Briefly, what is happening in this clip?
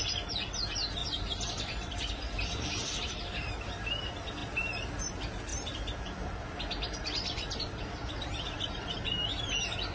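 European goldfinches chirping and twittering in irregular bursts of short, high calls, over a steady low background hum.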